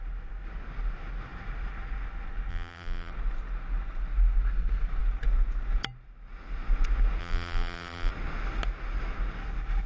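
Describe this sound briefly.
Mountain bike riding fast downhill on a rough trail: tyres rolling over dirt and stones, the bike rattling, with scattered sharp knocks, under heavy wind buffeting on the camera microphone.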